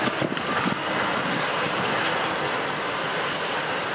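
Steady rumble and rush of a freight train rolling past close by, the wheels of double-stack container cars on the rails, with a few sharp clicks about half a second in.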